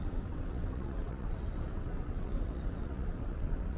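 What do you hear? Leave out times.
Steady low rumble of street traffic and idling vehicles.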